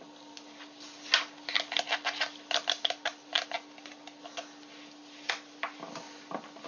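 Wooden chopsticks clicking and scraping against a glass bowl as wheat starch and hot water are mixed into a crumbly dough. A quick run of clicks lasts a few seconds, followed by a few scattered taps. A steady faint hum runs underneath.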